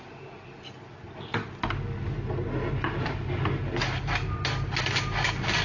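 Flour being sifted, heard as rapid, regular clicking of about four to five a second that starts about four seconds in, over a low steady hum. A couple of sharp knocks of kitchen utensils come before it.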